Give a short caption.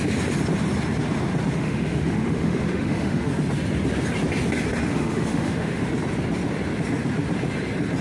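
Heavy freight train of loaded gondola wagons rolling past close by: a steady, loud rumble of wheels on the rails with clickety-clack over the rail joints.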